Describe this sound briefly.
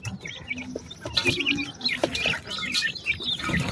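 A group of young grey francolin chicks peeping and chirping almost without pause as they feed.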